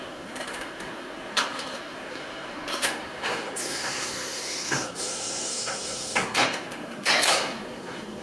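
An interior door being handled: a run of clicks and knocks from the latch and door, with a brief rustle in the middle and the loudest two pairs of knocks near the end.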